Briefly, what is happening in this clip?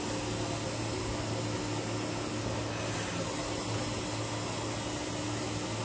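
Toilet tissue band saw cutting machine running.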